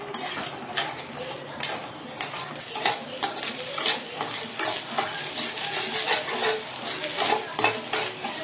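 Eggs sizzling in a frying pan while a slotted spatula scrapes and taps against the pan again and again, chopping them into scrambled egg.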